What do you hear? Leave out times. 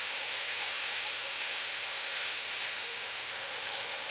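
Ground pork and tofu sizzling steadily in a nonstick frying pan, a continuous frying hiss over a faint low hum.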